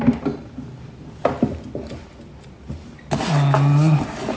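Scissors cutting the packing tape on a cardboard parcel box, with a sharp click about one and a half seconds in. The loudest part comes near the end: a man's voice drawn out on one pitch over a rasp of noise.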